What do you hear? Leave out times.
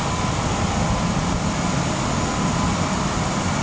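Steady hum and rumble of an electric commuter train standing at an underground platform, its onboard equipment running, with faint steady tones through it.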